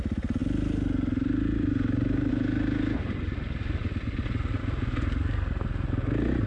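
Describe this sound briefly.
Dirt bike engine running under way on a rough trail.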